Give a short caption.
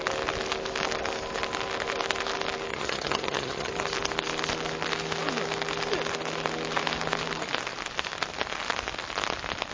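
Rain and rushing floodwater: a steady wash of noise.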